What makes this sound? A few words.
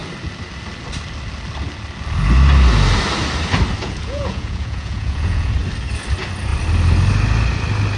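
bulldozer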